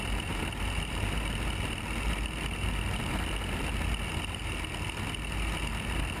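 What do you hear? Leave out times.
Piper Archer III's four-cylinder Lycoming engine and propeller running steadily at takeoff power, a loud, even drone with a heavy low rumble, through the takeoff roll and climb-out.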